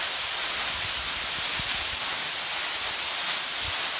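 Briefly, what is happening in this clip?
Waterfall plunging onto rocks and a shallow pool: a steady, dense hiss of falling water, with occasional short low buffets of wind on the microphone.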